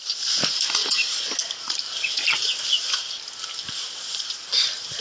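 Light clicks and taps of fingers scraping rice from metal plates, with faint, short chirps in the background.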